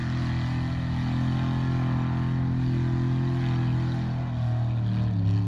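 Lifted OBS Chevy pickup mud truck's engine running hard under load at steady revs as it churns through a mud pit, with mud and water spraying off the tyres; the engine note dips and climbs again near the end.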